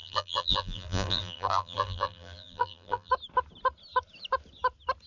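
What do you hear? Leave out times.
A mother hen clucking with her chicks peeping around her.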